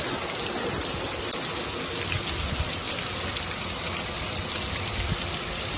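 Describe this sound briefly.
Water fountain spray from a bronze ballerina statue, a ring of water jetting from the waist and pattering steadily onto the wet concrete ground.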